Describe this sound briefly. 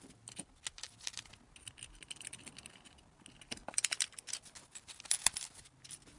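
Irregular small clicks, clinks and rattles, in bunches, from hands handling a guitar effects pedal's enclosure, jacks and circuit board, with a pair of tweezers, while it is put back together.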